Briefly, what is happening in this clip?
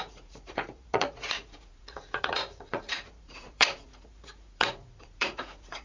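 Hardwood strips of amora, cherry and blackwood being handled, knocked together and set down.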